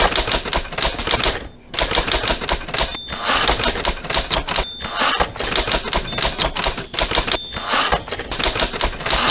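Typewriter keys clacking in quick runs of strokes, with short pauses between runs and a short high ding now and then.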